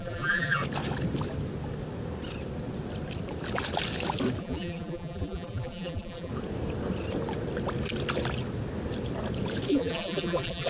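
Water sloshing around a fishing kayak over a steady low hum, with scattered clicks, knocks and small splashes that cluster near the end.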